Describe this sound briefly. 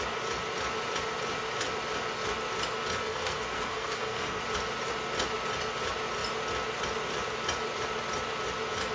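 Electric stand mixer running steadily at speed with a constant whine, beating flour into cake batter.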